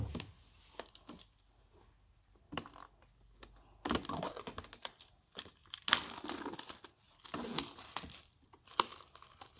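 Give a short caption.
Plastic packaging (bubble wrap and clear wrap) crinkling and rustling as a boxed set is unwrapped by hand, in irregular bursts with short pauses and a few sharp knocks of cardboard and the box being handled.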